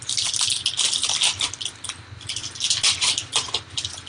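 Foil wrapper of a Topps Platinum football card pack crinkling and tearing as it is torn open by hand, in a fast irregular crackle, with one sharp snap about three seconds in.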